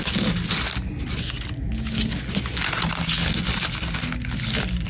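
Crinkling of Color Street nail-strip packets being handled and shuffled: quick, irregular crackles throughout.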